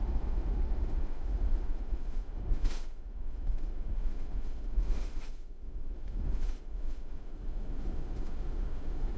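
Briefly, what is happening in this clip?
Camper van driving through a road tunnel: steady road and engine rumble with tyre noise, heaviest in the low end.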